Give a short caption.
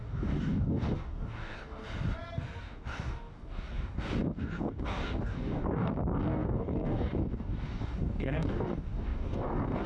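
Continuous low rumble of wind and movement on a body-worn camera's microphone as the wearer runs on artificial turf.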